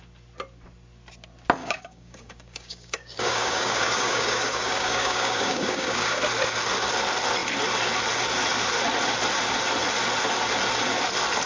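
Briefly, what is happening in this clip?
Mini metal lathe running with a twist drill from the tailstock chuck boring into a spinning heavy mild steel workpiece, making a steady drilling noise.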